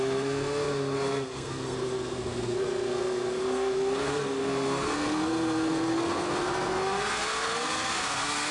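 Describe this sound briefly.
Historic sports-racing car's engine heard from onboard, holding high revs at speed.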